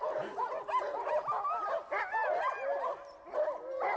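A pack of sled dogs, huskies, yipping, whining and howling all at once in a constant chorus of overlapping calls that slide up and down in pitch.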